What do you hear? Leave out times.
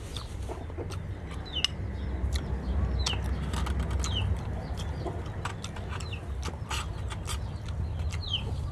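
Chickens clucking and peeping in short falling chirps.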